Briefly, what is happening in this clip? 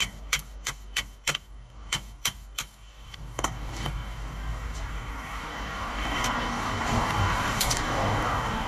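Sharp metallic clicks and clinks of a VW Golf MK4 rear brake caliper and its new pads being handled and worked back into place.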